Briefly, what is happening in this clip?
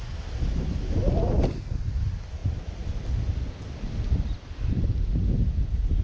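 Wind buffeting the microphone: a loud, gusting low rumble that surges and drops throughout.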